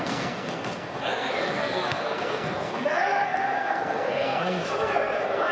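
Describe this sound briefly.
Echoing din of a youth indoor football game in a sports hall: children shouting and calling, with the ball being kicked and thudding off the floor and side boards.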